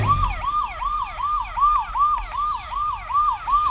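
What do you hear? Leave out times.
Police motorcycle siren on a Honda ST1300 sounding a fast yelp.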